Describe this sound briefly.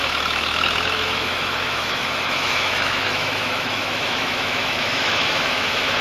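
Engines of a procession of vintage farm tractors running as they drive past one after another, the sound swelling as each tractor comes close, with engine pitch sliding as they go by.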